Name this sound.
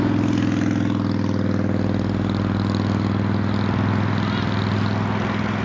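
engine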